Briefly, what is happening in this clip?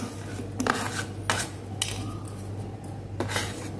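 A plate tapped and scraped against the rim of a glass mixing bowl as dry flour is tipped in.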